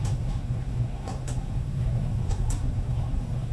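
A timing relay clicking in pairs about 0.2 s apart, repeating about every 1.2 s, as it switches the drive of a bicycle-wheel flywheel generator on for 0.2 s and then lets the wheel coast for a second. Under the clicks runs a steady low hum from the running machine.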